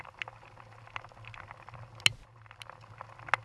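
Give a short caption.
Raindrops hitting the camera housing.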